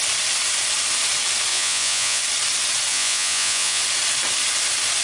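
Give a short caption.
Bitter melon, pork and tofu sizzling steadily in a hot frying pan, with a wooden spatula scraping and tapping against the pan as the stir-fry is turned.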